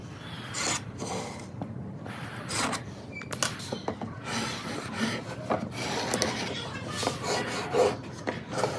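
Pen tips scratching lines on a wooden board, with a marking gauge and a square sliding and rubbing on the wood: a string of short, light scrapes that grows denser in the second half.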